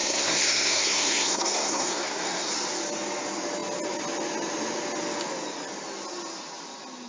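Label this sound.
vacuum cleaner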